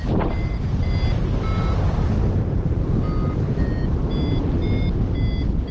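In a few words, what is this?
variometer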